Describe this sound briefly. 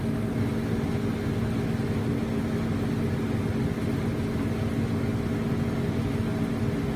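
A vehicle engine running at a steady speed, a constant hum whose pitch does not change.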